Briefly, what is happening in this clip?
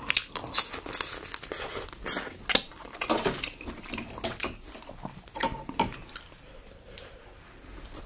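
Close-miked eating sounds: wet chewing and smacking of king crab meat, with irregular clicks and crackles as the crab shell pieces are handled and the meat is picked out.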